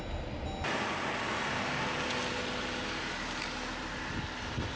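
Dodge Durango being driven, with low road and engine rumble inside the cabin for about a second. After a sudden change it becomes a steady outdoor hiss, with a few light knocks near the end.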